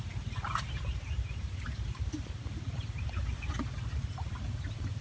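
Low wind rumble on the microphone, with a faint pulsing high-pitched buzz and scattered faint chirps and clicks.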